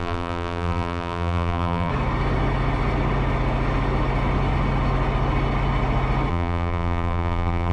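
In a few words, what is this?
jet ski engine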